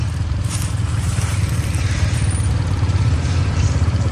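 ATV engine running under load with a steady low rumble, its loudness slowly building.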